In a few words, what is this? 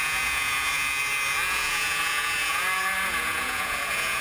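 motorcycle engine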